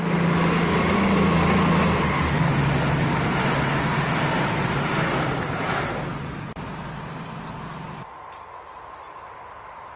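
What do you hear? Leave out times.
BR 218 diesel-hydraulic locomotive hauling double-deck coaches past at speed.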